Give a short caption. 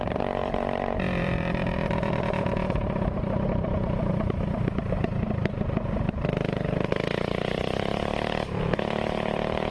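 Honda GX160 single-cylinder engine of a minibike running at high speed, heard close from on board.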